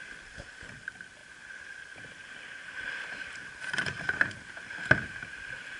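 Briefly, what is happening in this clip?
Shallow water splashing and lapping around a plastic sit-on-top kayak.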